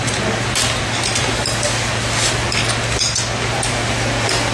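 Chopsticks clicking and scraping against a ceramic plate during a meal: light, irregular clicks, a couple of them sharper, over a steady low hum.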